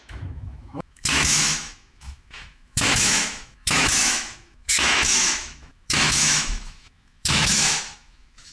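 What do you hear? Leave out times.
RIDGID cordless brad nailer firing brads into window trim moulding.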